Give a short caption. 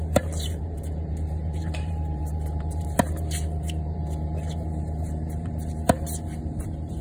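Tennis racket strings striking a tennis ball on forehand groundstrokes.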